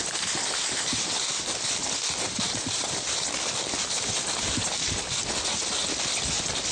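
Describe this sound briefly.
Several people running through dry leaf litter on a forest floor: rapid, dense crunching footfalls mixed with the rustle of clothing and carried gear.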